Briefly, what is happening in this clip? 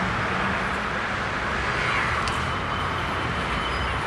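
Steady urban background noise: a hum of distant city traffic, with no distinct events.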